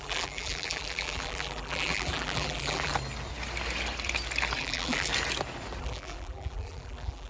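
Footsteps on wet, muddy grass with rustling of bare twigs, irregular and busiest for the first five seconds or so, then lighter.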